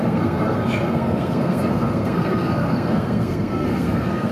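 Steady low road and engine rumble inside a car's cabin, the car cruising at freeway speed.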